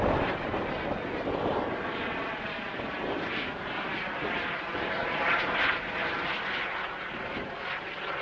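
Eurocopter EC120B Colibri helicopter flying past: steady rotor and turbine noise with a faint whine above it, loudest a little past the middle.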